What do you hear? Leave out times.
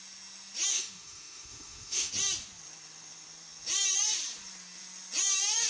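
Nitro RC monster truck's small glow-fuel engine idling with a steady buzz, blipped again and again into short high-pitched revs that rise and fall.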